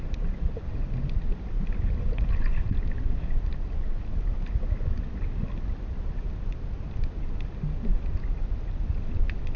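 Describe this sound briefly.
Water sloshing and rumbling around a GoPro's waterproof housing held just under the surface, a dull, uneven low rumble with a few faint clicks.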